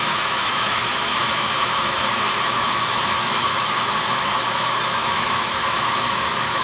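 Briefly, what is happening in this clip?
Speed Queen top-loading washing machine filling: a steady rush of water pouring into the tub.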